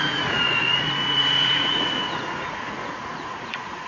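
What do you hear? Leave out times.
Electric motor and propeller of a Durafly Tundra RC plane taxiing.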